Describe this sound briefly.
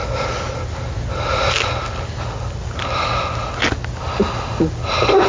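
A man lying down, breathing heavily in irregular, strained breaths, over a low steady hum.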